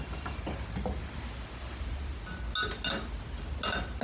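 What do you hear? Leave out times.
Herbal tea being poured from a glass saucepan through a small metal strainer into a mug: a faint trickle of liquid with clinks and knocks of glass and metal cookware.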